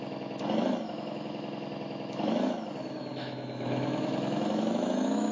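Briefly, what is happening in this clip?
Simulated engine sound from an ESP32 RC sound and light controller.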